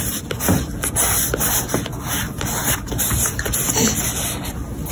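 Blue crayon scratching on paper in short, faint strokes, roughly three a second, as short horizontal lines are drawn.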